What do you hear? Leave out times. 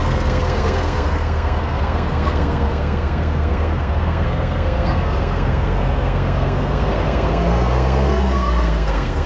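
Ursus tractor's diesel engine running steadily under way.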